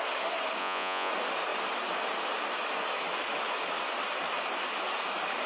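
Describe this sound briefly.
Steady, even hiss with no rhythm, knocks or tones, unchanged throughout.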